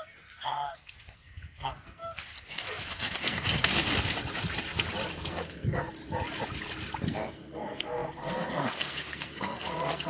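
Water splashing and sloshing as domestic geese bathe and paddle in a shallow pool, with a few short goose calls near the start and again later.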